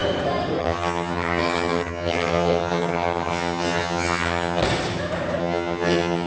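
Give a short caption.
Table tennis rally.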